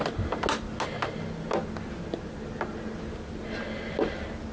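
Light, scattered clicks and taps of handling, about six of them spaced irregularly, with a sharper one near the end, over quiet room tone.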